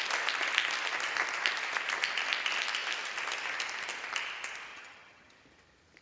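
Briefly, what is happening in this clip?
Audience applauding.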